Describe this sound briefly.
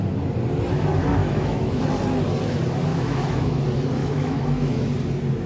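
Dirt-track race cars' engines running on the oval, heard through the grandstand fence.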